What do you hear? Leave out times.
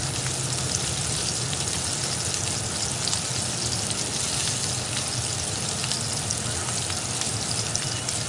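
Pork belly and garlic cloves frying in oil in a wok: a steady sizzle with scattered small crackles, over a steady low hum.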